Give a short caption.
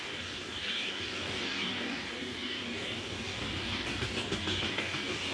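Intermodal freight train of pocket wagons loaded with semi-trailers rolling past: a steady rumble of steel wheels on rail with a rhythmic clickety-clack as the wagons go by.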